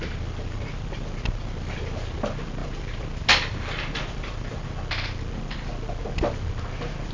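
Scattered soft clicks and rustles of a West Highland White Terrier puppy nosing and scrabbling at fleece bedding and a blanket, the sharpest click about halfway through, over a faint steady low hum.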